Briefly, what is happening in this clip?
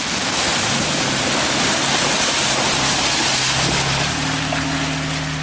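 Off-road vehicle's engine running on a dirt trail, its pitch rising and falling with the throttle.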